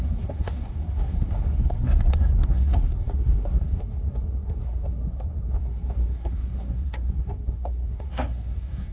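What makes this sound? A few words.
turn signal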